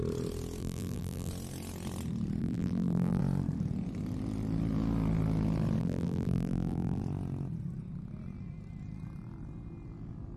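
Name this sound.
motorcycle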